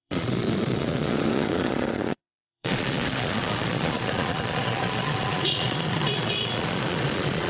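Busy street traffic, with motorbike and car engines running and a horn tooting. The sound drops out twice briefly near the start, where the recording is cut.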